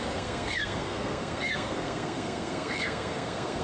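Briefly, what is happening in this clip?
Steady rush of running water.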